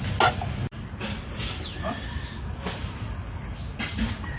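A single sharp clink about half a second in, then a steady high-pitched insect drone, as of crickets or cicadas, over faint rural background.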